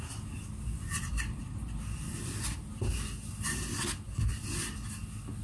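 Wooden rolling pin rolled back and forth over soft bread dough on a floured wooden board: quiet rubbing and scuffing strokes, with two soft knocks a little past the middle.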